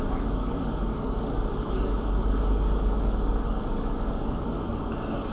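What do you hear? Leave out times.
Mercedes-Benz Citaro G C2 articulated city bus idling at a standstill: a steady low engine hum.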